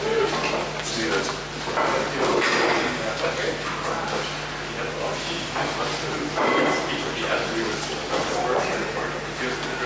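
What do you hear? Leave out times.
Indistinct chatter of several people in a large hall, with a few louder voices standing out, over a steady low electrical hum.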